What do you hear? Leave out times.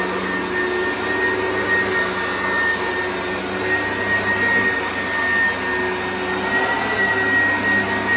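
Oreck XL upright vacuum cleaner running steadily as it is pushed back and forth over carpet, its motor giving a steady high whine.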